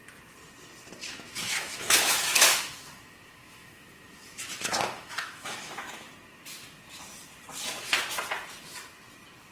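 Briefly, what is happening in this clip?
Comic books being riffled through and pulled from a packed cardboard short box: four rustling, sliding bursts of paper and card.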